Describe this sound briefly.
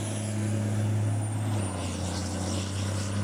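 Fire engines driving past on an emergency response, their diesel engines running.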